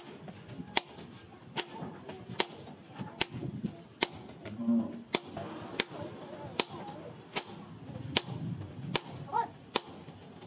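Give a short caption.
Hand hammer striking a hot-cut chisel held in tongs, cutting into a red-hot steel motorbike sprocket on an anvil.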